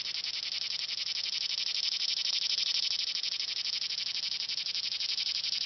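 A single cicada singing: one steady, high buzz with a fast pulsing flutter.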